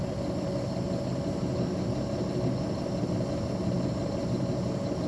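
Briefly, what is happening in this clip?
2009 NABI 40-SFW transit bus heard from on board, its Caterpillar C13 ACERT diesel engine running.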